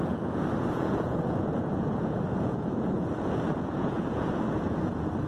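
Speedboat running at speed: a steady engine hum under the rush of the hull through the water and wind buffeting the microphone.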